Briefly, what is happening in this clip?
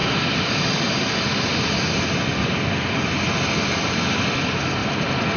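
Bell 206B JetRanger helicopter running with its main rotor turning: the steady whine of its turboshaft engine over a continuous rotor and engine rush.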